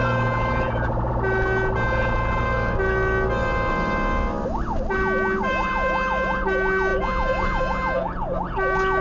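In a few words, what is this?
siren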